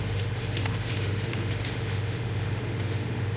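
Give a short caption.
A cat chewing and crunching a rodent it has caught.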